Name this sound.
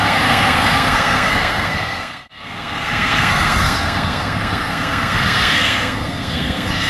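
machinery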